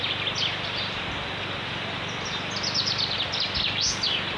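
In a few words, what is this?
bird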